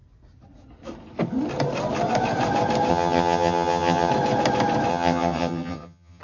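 Electric computerized sewing machine stitching a seam. The motor speeds up about one and a half seconds in, runs steadily with rapid needle strokes, then slows and stops about a second before the end, with a small click just before it starts.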